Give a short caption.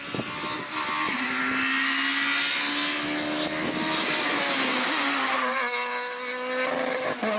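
Rally car engines running hard at high revs as cars race through a stage one after another. The pitch climbs and drops with throttle and gear changes.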